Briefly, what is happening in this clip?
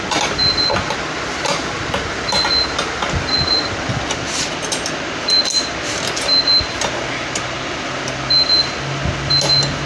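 Scattered clicks and knocks of metal tubes and plastic tricycle parts being handled and fitted together by hand, over a steady fan hum.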